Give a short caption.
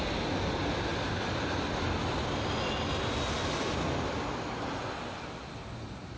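Berlin U-Bahn train running past along the platform.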